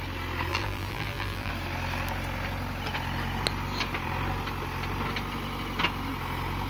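JCB 3DX backhoe loader's diesel engine running steadily under load as the machine climbs out of soft mud. A few sharp knocks cut through it, near the start, in the middle and near the end.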